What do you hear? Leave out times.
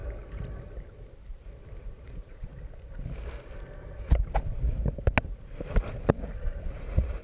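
Underwater sound from a camera held below the surface while snorkeling: a muffled low rumble of moving water with many scattered clicks and knocks and a faint steady hum of several tones.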